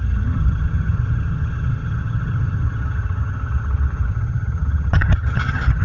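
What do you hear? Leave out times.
Small boat's outboard motor running steadily under way, with wind and water noise.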